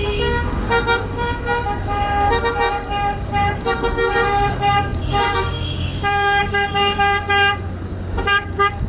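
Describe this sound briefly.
Vehicle horns hooting again and again, short toots and longer blasts one after another and sometimes overlapping, over the low rumble of traffic on a busy street.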